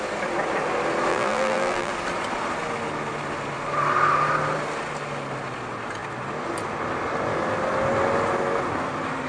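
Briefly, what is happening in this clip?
Mitsubishi Lancer Evolution VIII's turbocharged four-cylinder engine lapping a race track.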